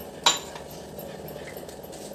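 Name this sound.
kitchenware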